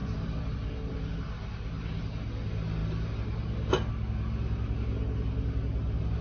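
A steady low mechanical hum, with one sharp click about four seconds in.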